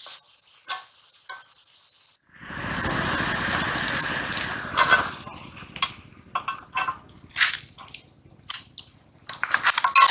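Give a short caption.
Metal spatula clinking and scraping against a metal karahi of frying cabbage.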